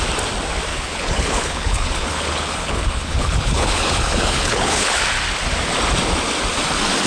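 Small waves washing onto the beach, the wash swelling about four and a half seconds in and again near the end, with wind buffeting the microphone.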